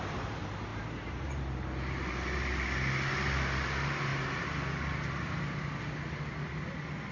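Road traffic: a motor vehicle engine humming steadily over a continuous wash of road noise.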